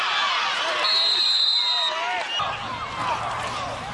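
Several people talking and calling out over one another, indistinct, with a brief high steady tone lasting about a second near the middle.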